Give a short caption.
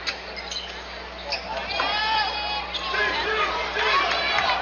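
A basketball dribbled and bouncing on a hardwood gym floor during live play, with crowd and player voices and shouts throughout. A steady low hum runs underneath.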